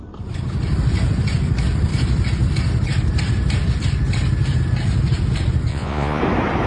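Deep rumble of road traffic with a run of rapid clicks, about three a second. About six seconds in it gives way to a broad rush of wind on the microphone.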